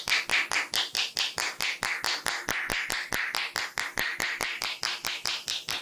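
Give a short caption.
Hands striking the scalp in rapid head-massage tapping: a fast, even stream of sharp snapping clicks.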